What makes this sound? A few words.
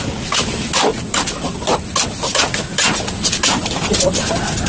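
wok and spatula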